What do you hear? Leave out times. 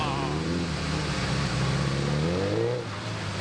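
Suzuki GSX1300R Hayabusa's inline-four engine revving up and dropping back again and again as the motorcycle accelerates and brakes through a tight cone course.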